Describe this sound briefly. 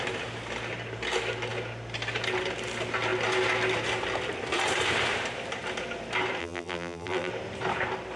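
Bobcat mini excavator's diesel engine running steadily while its bucket knocks down a brick wall. Repeated crashes and clatter of falling brick, wood and debris.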